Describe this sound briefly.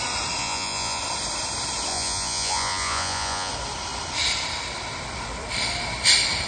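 Live-steam garden-railway model locomotive hissing steadily.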